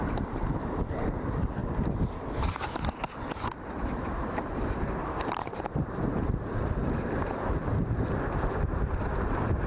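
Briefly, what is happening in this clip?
Wind rushing over an action camera's microphone together with the rolling noise of a KTM Ultra Ride mountain bike's tyres on a paved path. Loud and steady.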